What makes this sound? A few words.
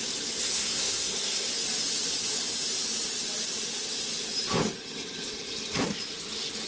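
steam locomotive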